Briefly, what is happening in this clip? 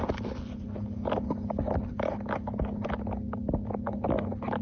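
Irregular clicks and knocks of a phone being handled and adjusted on a small tripod.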